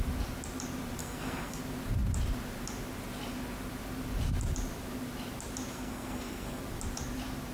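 Computer mouse clicking: scattered short clicks, several in quick pairs, over a steady low hum. Three dull low thumps come about two seconds apart in the first half.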